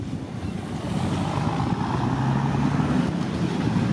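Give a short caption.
Wind buffeting the microphone in a steady low rumble, over the wash of choppy water.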